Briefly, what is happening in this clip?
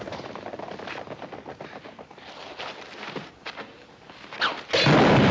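Horses neighing and whinnying in a commotion.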